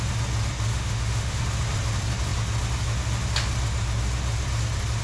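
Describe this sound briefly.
Small-block Chevy V8 in a 1969 Chevelle idling steadily.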